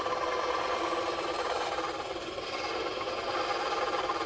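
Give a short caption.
Benchtop band saw running and cutting lengthwise through a wooden block.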